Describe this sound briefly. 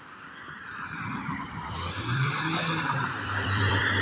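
Road traffic: car tyres on asphalt and engine hum growing louder as a vehicle approaches and passes close by.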